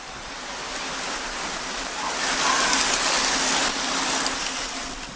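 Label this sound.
wind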